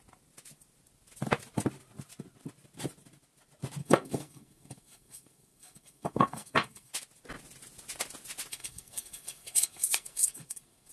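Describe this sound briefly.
Table saw running as MDF is cut.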